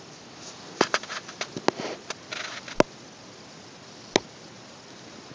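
A scatter of light clicks and taps in a quiet room, then two sharp, loud knocks about a second and a half apart.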